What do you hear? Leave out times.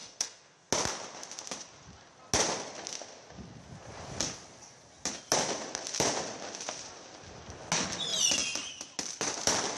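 Firecrackers and fireworks going off in sharp, irregular bangs, some in quick bursts of several.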